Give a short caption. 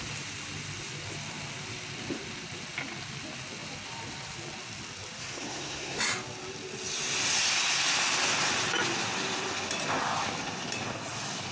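Spiced potatoes and green tomatoes frying with a steady sizzle in a metal wok-style pan.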